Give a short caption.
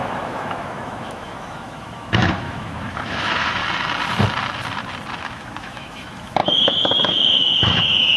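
Fireworks display.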